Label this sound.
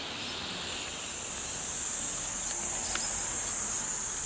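insects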